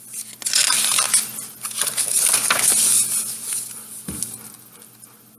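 Page of a large hardcover picture book being turned: paper rustling and sliding for about three seconds, followed by a single soft thump about four seconds in.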